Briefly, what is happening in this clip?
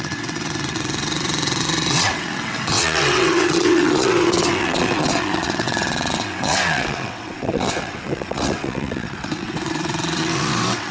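Vintage Kawasaki two-stroke motocross bike being ridden, its engine revving up and falling back as the throttle opens and closes.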